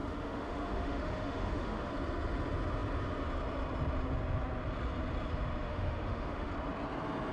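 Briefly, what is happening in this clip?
Sur Ron X electric dirt bike riding along a gravel road shoulder. Wind buffets the microphone over the whine of its electric motor, whose pitch drifts up and down with speed, along with tyre noise.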